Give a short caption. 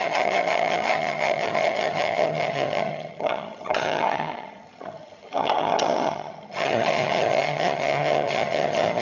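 Japanese Ryoba pull saw cutting down the cheek of a half-lap joint with its rip-tooth edge, in runs of quick, even strokes.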